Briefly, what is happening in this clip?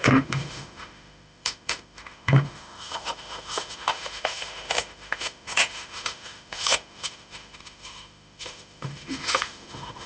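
Soft, intermittent rustling and crinkling of old book-page paper as cut petals are handled and pressed together, with scattered small clicks and taps.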